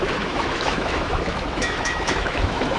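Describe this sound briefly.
Sea water washing and lapping against shoreline rocks, a steady rushing noise.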